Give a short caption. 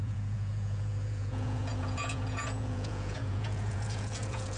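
Compact backhoe's engine running steadily with a constant low drone.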